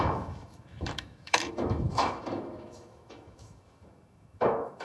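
A loud bang followed by several more knocks and thumps, each with a hollow ringing echo: a person clambering in through the opening of an empty tank.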